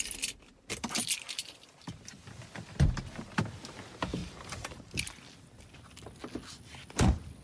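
Clicks, knocks and rattles of someone climbing out of a Mercedes-Benz W210 E320, with a thump about two and a half seconds in and the car's door shutting with a heavy thud near the end.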